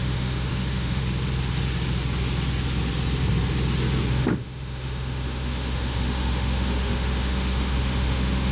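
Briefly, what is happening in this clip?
Mitsubishi L200 pickup's diesel engine idling steadily.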